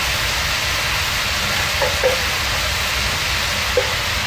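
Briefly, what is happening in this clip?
Yardlong beans and squash sizzling in a hot frying pan, a steady hiss with a few light clicks.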